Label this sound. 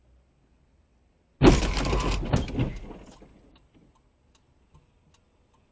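car crash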